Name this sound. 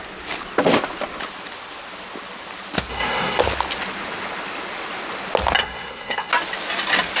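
hoe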